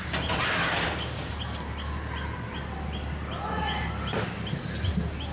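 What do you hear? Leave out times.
Birds calling on and off in short, scattered calls.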